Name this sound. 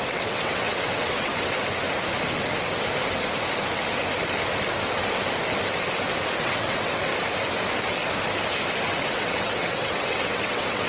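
rain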